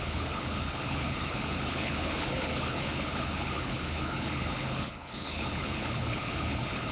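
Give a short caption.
Steady low engine drone from trucks and the ship's machinery on an enclosed ferry vehicle deck.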